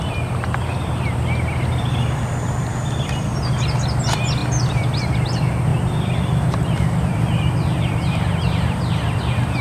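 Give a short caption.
Low, steady drone of distant diesel locomotives slowly growing louder as a freight train approaches, with songbirds chirping over it in quick downward-sweeping notes.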